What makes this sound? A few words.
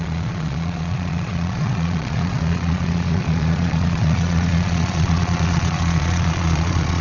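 tractor engine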